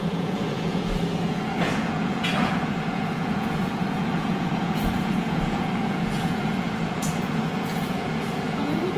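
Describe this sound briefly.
Power XL air fryer running.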